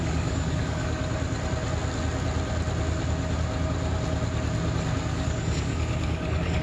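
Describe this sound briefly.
John Deere 630's two-cylinder engine running steadily under load while pulling a finish mower, heard from the operator's seat close to the exhaust stack.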